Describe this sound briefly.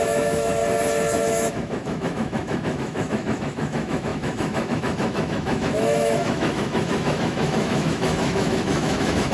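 Steam locomotive whistle.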